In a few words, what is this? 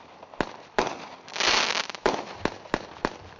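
fireworks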